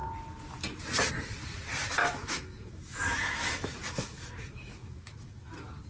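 A few sharp clicks and knocks, the loudest right at the start, and a short rub about two and a half seconds in, as a motorcycle rear shock absorber is handled and lined up with its lower mounting stud.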